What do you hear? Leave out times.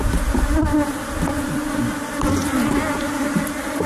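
Honeybees buzzing steadily around an opened hive during inspection. A few sharp clicks break in.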